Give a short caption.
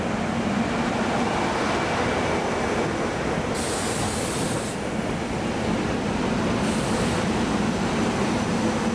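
SEPTA Silverliner IV electric multiple-unit commuter train pulling in along the platform and slowing to a stop.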